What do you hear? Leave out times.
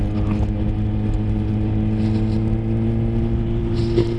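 Sport motorcycle engine running at a steady cruise, its pitch drifting gently up and down with the throttle.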